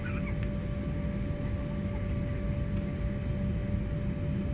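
Steady jet-airliner drone inside the passenger cabin of an Embraer E190 on the ground: a dense low rumble with a steady whine over it, unchanging throughout.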